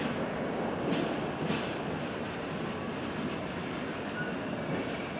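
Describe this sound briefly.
Class 60 diesel locomotive passing with a train of tank wagons.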